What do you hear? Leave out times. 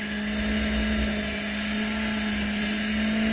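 Radical SR3-RSX race car's motorcycle-derived four-cylinder engine heard onboard, running steadily at moderate revs in a low gear. Its pitch wavers gently up and down with small throttle changes and rises briefly a few times. Low wind buffeting on the microphone runs underneath.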